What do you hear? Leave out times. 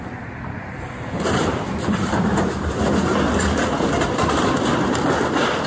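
Caterpillar excavator's engine running while its bucket and thumb tear down a building.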